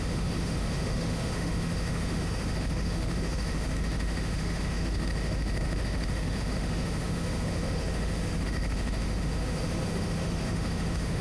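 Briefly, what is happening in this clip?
Loud, steady engine noise heard inside the cabin of a sightseeing aircraft in flight, heavy in the lows, with several steady whining tones running through it.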